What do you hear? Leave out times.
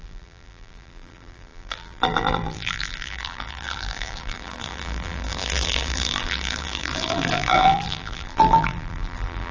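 Water poured from a metal saucepan over chestnuts in a glass bowl, splashing as the bowl fills, with clinks and knocks of the pan and glass.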